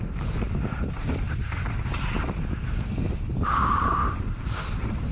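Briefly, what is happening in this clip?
Mountain bike descending a rough trail at speed: steady wind rush on the camera microphone with the rattle and knocks of the bike over the ground.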